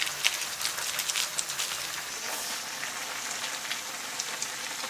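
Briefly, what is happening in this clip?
Spicy ramen broth with beef brisket and vegetables sizzling and bubbling hard in a shallow pan.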